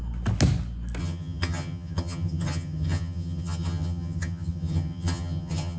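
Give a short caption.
Spoon scraping and clicking against a plastic tub while cake batter is stirred, over a steady low hum.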